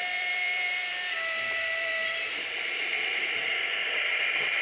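Two-tone horn of an H0-scale DSB diesel locomotive model's sound system: a higher note for about a second, then a slightly lower note for about a second. After it a steady rushing running noise grows louder as the train comes near.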